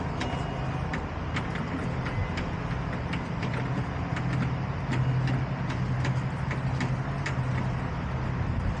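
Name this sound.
engine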